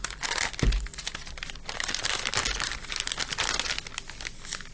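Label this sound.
plastic bag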